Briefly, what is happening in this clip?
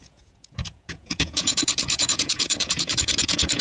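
Hand ratchet clicking in bursts of rapid strokes with short pauses between, tightening the bolts of a small lawnmower engine's housing.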